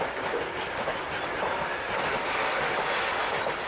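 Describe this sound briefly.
Loaded BCNA covered freight wagons rolling past on steel rails: a steady rolling rumble with clatter of wheels over rail joints, and brief high-pitched wheel squeals several times.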